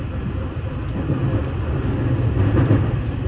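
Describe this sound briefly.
JR 211 series electric train running and slowing down, heard from the driver's cab.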